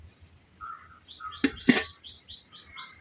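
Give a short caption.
A click.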